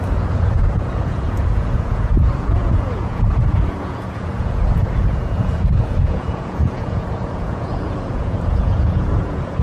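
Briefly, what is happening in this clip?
Wind buffeting the microphone outdoors: an uneven, gusting low rumble with a faint rustling hiss above it.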